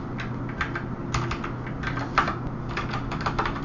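Computer keyboard being typed on, an irregular run of quiet keystroke clicks over a faint steady low hum.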